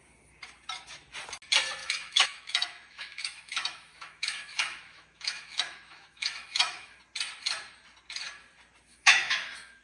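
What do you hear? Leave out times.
Hydraulic engine hoist being pumped by hand to lift an engine on its chain, a short click or creak with each pump stroke.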